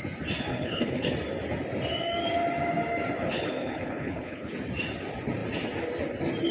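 Freight train of BTPN petroleum tank wagons rolling past: a steady rumble of steel wheels on rail with a few knocks, and high wheel squeals that come and go, the longest about four and a half seconds in.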